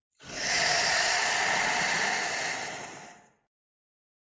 Utahraptor Hiss
Made for a primitive war comic dub